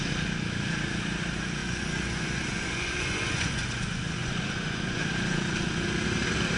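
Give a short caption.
Motorcycle engine running steadily while riding slowly in traffic, with road and wind noise.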